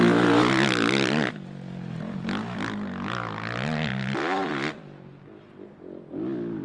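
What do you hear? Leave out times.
Honda TRX250R two-stroke quad engine revved hard and eased off again and again as it is ridden round a rough track, its pitch climbing and falling, with loud bursts of throttle and quieter stretches between.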